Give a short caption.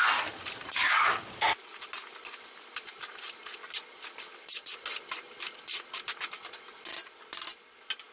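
Metal spoon stirring and scraping cubed potatoes, carrots and chicken around an aluminium wok.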